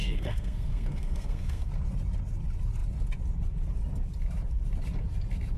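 Steady low rumble of a car driving over an unpaved dirt surface, heard from inside the cabin.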